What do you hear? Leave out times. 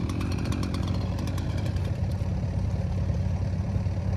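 Two-stroke chainsaw revved briefly several times.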